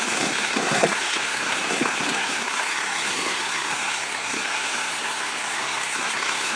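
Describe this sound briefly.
Vintage Massey Ferguson tractor engine running steadily while pulling a mounted plough through the soil.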